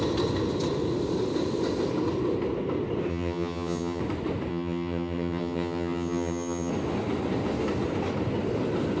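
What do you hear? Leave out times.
An R62A New York City subway train on the 1 line runs along elevated track. Its wheels rumble and clatter over the rail joints, with brief high wheel squeals.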